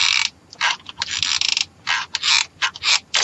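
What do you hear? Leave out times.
Hot glue gun in use, its trigger squeezed in a run of about six short strokes as the feed mechanism pushes the glue stick through.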